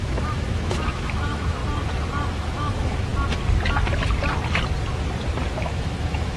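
Water sloshing and splashing at the river's edge as a carp is lowered in a wet sling into the shallows for release, with short splashes clustered in the middle. A bird calls in a quick run of short, repeated notes in the first half.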